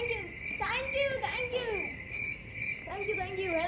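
Crickets chirping in a steady, high, pulsing trill, with a girl's voice rising and falling over it in the first half and again near the end.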